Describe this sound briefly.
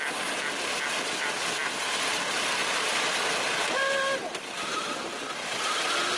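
Vintage Ford Model T cars moving off in procession, their engines running under a general outdoor hiss.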